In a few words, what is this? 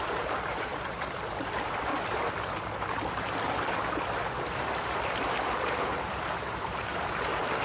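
boat wake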